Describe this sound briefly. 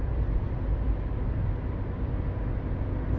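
Steady low rumbling outdoor background noise with a faint steady hum.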